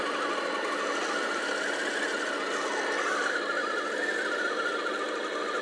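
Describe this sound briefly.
Electric motor and gear drive of an RC scale Land Rover Defender 90 truck whining as it drives through mud and water, the pitch wavering up and down with the throttle.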